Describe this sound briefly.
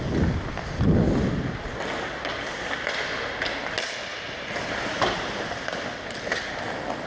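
Hockey skates scraping and gliding on ice.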